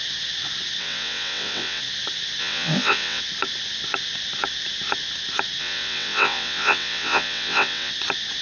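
Kitchen knife chopping a raw carrot on a wooden chopping block, the blade knocking the wood about twice a second, starting about two and a half seconds in.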